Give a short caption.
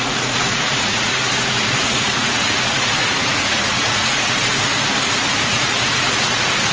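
HO-scale model freight train running on the layout track.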